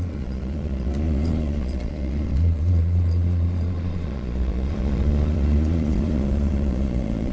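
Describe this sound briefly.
1967 Mercury Cougar's V8, fed by Holley Sniper EFI throttle-body fuel injection, running as heard from inside the cabin. It gives a steady low rumble whose engine speed rises and falls between about 600 and 1,400 rpm.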